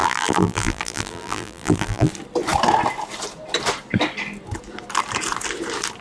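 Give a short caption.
A cardboard trading-card hobby box being opened and its foil card packs handled.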